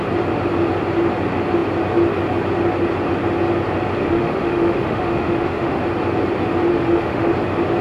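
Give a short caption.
Shimabara Railway KiHa 2500A diesel railcar idling while stationary, a steady hum with one constant tone and no change in engine speed.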